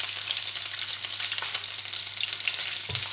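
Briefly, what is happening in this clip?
Peeled prawns and chopped garlic frying in hot oil in a nonstick pan, a steady sizzling hiss. Scattered knocks and scrapes come from stirring with a silicone spatula.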